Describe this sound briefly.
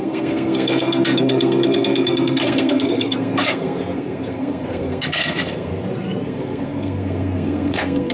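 A machine running with a steady hum.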